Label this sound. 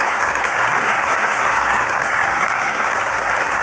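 applause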